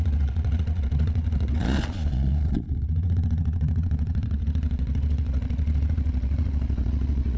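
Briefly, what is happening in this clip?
Aprilia Shiver 900's 90-degree V-twin engine idling.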